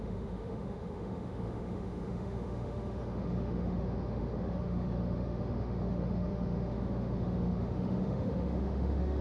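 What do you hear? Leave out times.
Volvo A40 articulated dump truck's diesel engine running.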